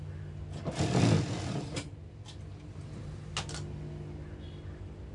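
JUKI industrial sewing machine with its motor humming steadily, a short run of stitching about half a second in lasting about a second, then two sharp clicks.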